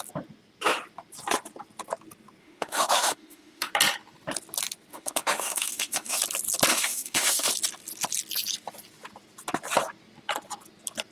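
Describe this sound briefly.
Plastic shrink wrap being torn off and crinkled, and cardboard card boxes being opened and handled.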